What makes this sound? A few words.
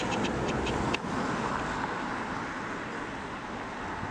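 traffic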